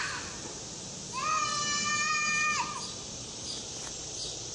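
A young child's high-pitched squeal, one held call lasting about a second and a half, starting about one and a half seconds in.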